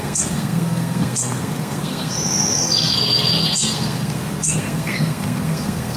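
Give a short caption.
Small songbirds chirping.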